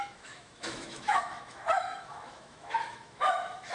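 A dog barking repeatedly in short, high-pitched barks, about seven of them at uneven intervals.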